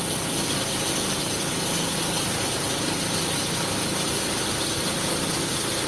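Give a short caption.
Water tanker truck's engine running steadily to drive the pump for a high-pressure hose, with the steady hiss of the water jet spraying.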